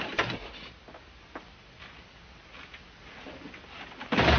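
Soundtrack of an old black-and-white comedy film clip: a short jumble of scuffling noises at the start, then a quieter stretch of faint hiss and a few light clicks. About four seconds in comes a sudden loud crash and commotion of many people.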